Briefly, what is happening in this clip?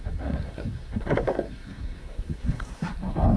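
A stand-up paddleboard being hoisted and pushed onto a car roof: irregular knocks, bumps and scrapes of the board against the roof, over gusty wind rumble on the microphone.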